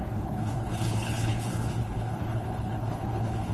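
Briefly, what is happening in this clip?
Highway road noise inside an SUV driving with its rear hatch open: a steady low drone of engine and tyres.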